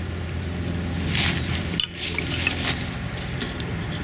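Hatchets being pulled from a log and handled: rustling with one sharp knock about two seconds in, over a steady low hum.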